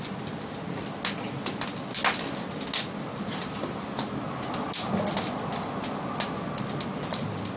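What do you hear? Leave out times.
Open wood fire under a pan of roasting chestnuts, crackling with irregular sharp pops, three of them louder than the rest.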